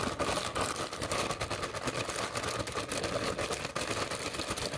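Hefty plastic zip-top bag crinkling and rustling steadily as it is handled and squeezed, working radish slices around in oil inside it.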